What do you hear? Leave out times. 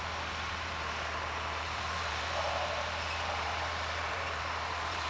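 John Deere 4010 tractor pulling a chisel plow under load.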